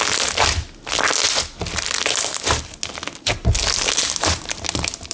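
Clear 'crunch bomb' slime packed with foam flower charms and foam rings being squeezed and folded between the hands, crackling and popping in a series of squeezes about a second apart.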